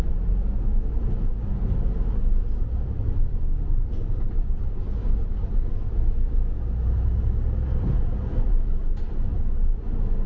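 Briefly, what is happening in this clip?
Steady low rumble of a double-decker bus's engine and running gear, heard from inside the bus, with a few light clicks and rattles.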